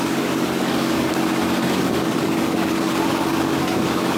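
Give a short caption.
A boat's motor running steadily at an even low pitch, with wind on the microphone.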